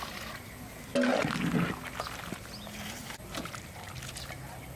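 Hot broth sloshing and pouring as a metal cup ladle scoops it in a large pot of soup. About a second in, a brief loud voice-like call cuts in.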